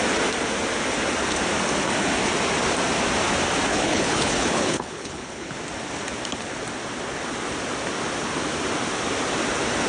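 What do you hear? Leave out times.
Steady rush of Nunobiki Falls' water, slowly growing louder.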